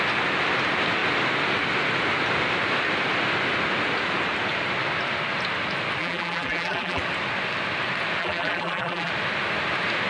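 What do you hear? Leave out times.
Moonfish frying in hot oil in a pan, a steady sizzle.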